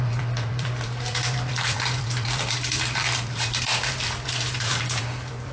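Rustling and crinkling as the fabric and pocket contents of a Naked running vest are handled, with irregular soft clicks and scrapes, over a steady low hum.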